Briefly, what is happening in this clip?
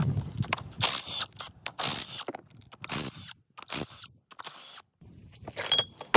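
Heavy steel parts of a LongGong 850 front axle differential clinking, knocking and scraping as they are unbolted and handled during teardown.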